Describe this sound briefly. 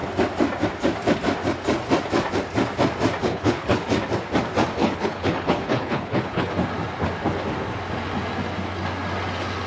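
C57-class two-cylinder steam locomotive working along the line, its exhaust chuffing in a fast, even rhythm.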